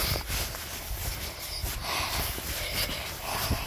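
Footsteps brushing through tall grass: irregular soft swishes and taps.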